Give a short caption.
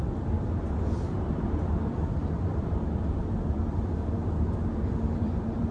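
Steady road and engine noise heard from inside a moving vehicle's cabin: a low rumble under a wash of tyre noise.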